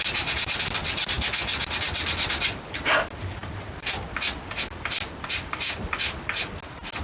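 A small wooden model-kit part being sanded by hand: a fast run of short back-and-forth strokes for about three seconds, then one longer stroke and slower, separate strokes.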